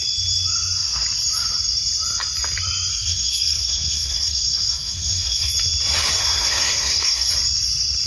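Night-time insect chorus in tropical forest: a steady, high-pitched continuous trill. A few short notes sound about half a second in, and a rustling noise comes about five and a half seconds in.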